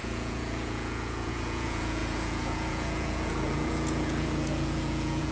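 A steady low motor drone with even, unchanging tones. There are a few faint metallic clicks about four seconds in as a carabiner is clipped onto the tree tether.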